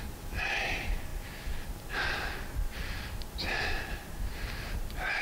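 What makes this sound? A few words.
breathing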